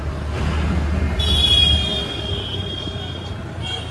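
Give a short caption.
Busy town traffic heard from a moving two-wheeler, over a steady low rumble of engine and wind.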